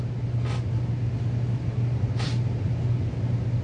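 A steady low background hum, with two short soft hisses, one just under a second in and another about two and a half seconds in.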